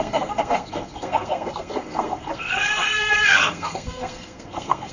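Desi chickens clucking softly as they forage, with one long, drawn-out call from one of the birds about two seconds in.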